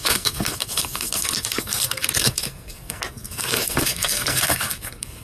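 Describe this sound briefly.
Plastic and paper packaging crinkling and rustling in irregular bursts as it is handled and packed into a cardboard mailer box.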